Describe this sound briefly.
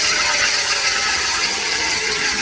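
TM4 electric drive motor and its reduction gearbox spinning down to a stop on a bench rig.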